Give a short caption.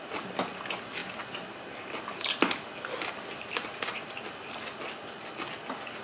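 Close-miked chewing and mouth smacking of two people eating by hand, with many sharp, wet clicks at irregular intervals.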